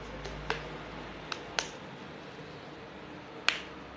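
Plastic cap of a green squeeze bottle of aloe vera gel clicking as it is handled and opened: a few short sharp clicks, two about half a second in, two more about one and a half seconds in, and the loudest near the end.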